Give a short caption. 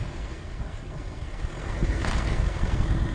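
Wind buffeting the microphone of a camera carried on a moving bicycle, with ride noise from the bike, a steady low rumble.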